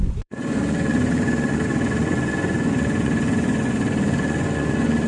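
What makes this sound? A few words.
outboard motor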